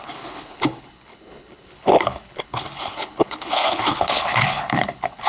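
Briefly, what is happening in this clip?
Paper and cardboard packaging being handled: a printed card and folded paper leaflet lifted out of a cardboard box and rustled.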